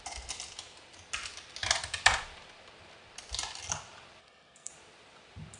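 Typing on a computer keyboard: a few short runs of keystrokes with pauses between them.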